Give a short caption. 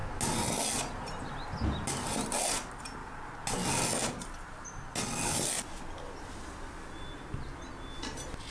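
Countertop blender motor running steadily as it purées beetroot and carrot.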